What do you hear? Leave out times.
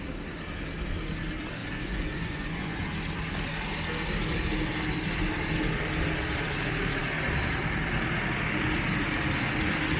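Road traffic: vehicle engines and tyres, a steady wash that slowly builds and eases off.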